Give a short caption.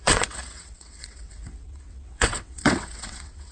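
Someone rummaging through a pile of rubbish with a plastic crate and plastic bag: about five sharp, separate knocks and clacks over quiet rustling.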